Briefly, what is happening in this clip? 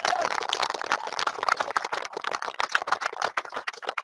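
Small crowd clapping.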